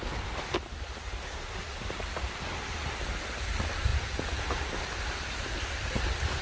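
Outdoor forest ambience: a steady noisy wash with a low rumble of wind on the microphone, and scattered faint light ticks.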